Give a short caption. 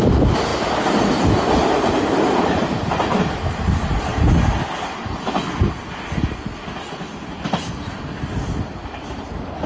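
Hanshin 1000 series electric train passing at speed, its wheels clattering in a regular rhythm over the rail joints.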